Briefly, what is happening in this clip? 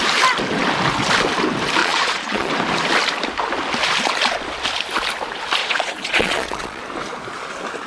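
Shallow creek water splashing and sloshing in irregular bursts, as of someone wading through it.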